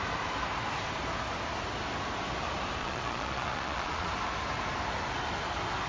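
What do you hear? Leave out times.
Steady, even background noise of an indoor swimming pool hall, with a faint wavering hum and no distinct event.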